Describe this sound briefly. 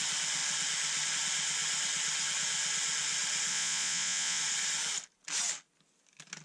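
Cordless drill drilling into a very hard screw set in the plastic handle of a cordless screwdriver, to drill off its head because it is too tight to unscrew. A short burst comes first.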